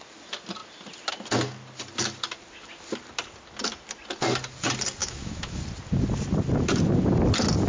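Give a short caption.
Steel ammo can being banged repeatedly against grassy ground: a string of sharp, irregular knocks with a metal rattle from the lid latch and handle, some leaving a short low ring from the box.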